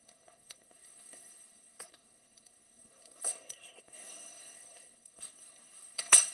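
Someone chewing a mouthful of baked potato with sour cream sauce: soft, wet mouth noises and breaths. Near the end comes a single sharp click, the loudest sound.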